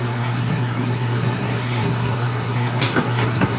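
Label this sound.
broom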